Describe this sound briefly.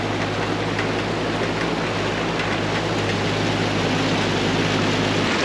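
A ute driving through deep swamp water, its engine running under a loud, steady rush and splash of water against the vehicle.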